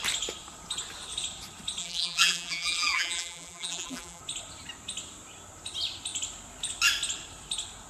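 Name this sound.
birds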